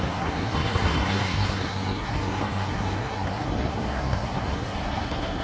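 Steady street traffic noise, a constant low rumble of passing vehicles.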